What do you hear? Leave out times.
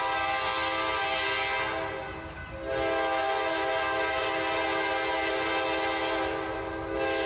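Freight locomotive's multi-note air horn sounding a series of long blasts with short breaks as the train approaches, over the rumble of the train.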